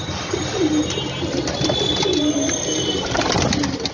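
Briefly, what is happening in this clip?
Domestic pigeons cooing over and over, several birds overlapping.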